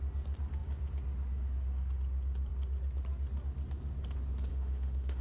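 Rolling suitcase wheels rumbling over a concrete platform, a loud, steady low rumble with a fast flutter, and a few sharp clicks as the wheels or footsteps hit the pavement joints.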